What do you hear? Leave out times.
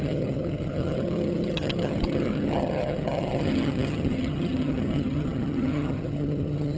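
Dirt bike engine running hard at race pace, its pitch rising and falling as the rider accelerates, shifts and backs off through the turns, heard up close from a camera mounted on the bike.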